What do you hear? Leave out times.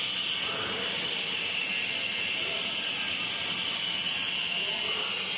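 A rotary welding machine and its shop equipment running: a steady hiss with a constant high whine, unchanging throughout.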